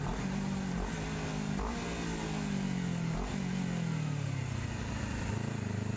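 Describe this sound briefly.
Honda CBR250RR motorcycle engine heard from the rider's seat while riding.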